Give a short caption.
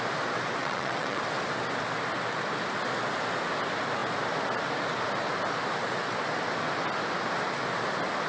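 Steady rushing of floodwater pouring through the open spillway gates of a concrete river dam and churning in the river below. The dam is releasing high flood flow after days of heavy rain.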